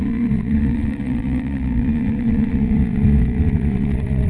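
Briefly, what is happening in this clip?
Triumph Street Triple's three-cylinder engine running hard under race load. Its pitch climbs and falls with the throttle.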